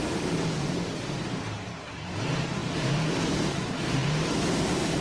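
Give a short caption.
Chevrolet Silverado 2500HD's Duramax 6.6-litre turbo-diesel V8 revved while standing still, heard at the exhaust. Engine speed rises and falls several times.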